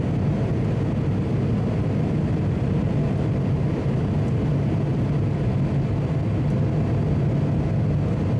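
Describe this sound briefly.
Steady cabin noise of an Embraer E170 in its climb after takeoff, heard inside the cabin: a loud, even rumble from its two GE CF34-8E turbofan engines and the airflow, with a faint steady hum above it.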